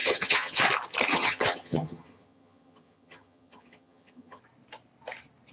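Hockey card pack wrapper crinkling and rustling for about two seconds. Then faint, scattered clicks of the trading cards being flicked through one by one.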